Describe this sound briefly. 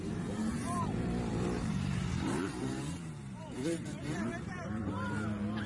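A run of short clips of dirt bike engines revving and running, rising and falling in pitch, mixed with people's voices and shouts.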